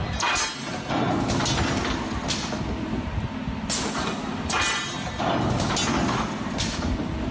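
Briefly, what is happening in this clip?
Automatic round bar chamfering machine running with a steady hum.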